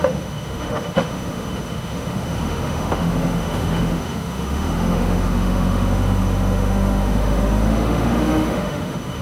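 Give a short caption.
JCB 3CX backhoe loader's diesel engine revving up and easing off as the machine drives and works its front loader bucket.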